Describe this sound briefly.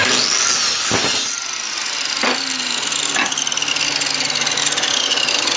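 Power saws cutting wood in several short bursts: a band saw and a sliding compound miter saw. Between cuts a motor whine falls slowly in pitch as a blade winds down, with knocks from boards being handled.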